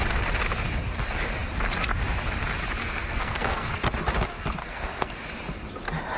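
Propain Tyee 29-inch mountain bike running downhill on a dirt trail: wind buffeting the microphone and tyres rolling over the ground, with scattered knocks and rattles from the bike. It gets quieter near the end.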